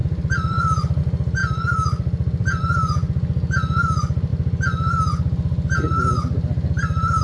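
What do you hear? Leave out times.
Small motorcycle engine running steadily while riding a dirt track, its low, finely pulsed drone continuous.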